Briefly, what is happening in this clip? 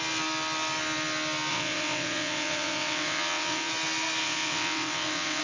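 Yamaha R1 inline-four motorcycle engine running continuously at a steady speed while it is deliberately run to destruction, smoking heavily.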